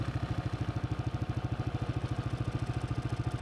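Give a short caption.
ATV engine idling steadily close to the microphone, an even rapid throb.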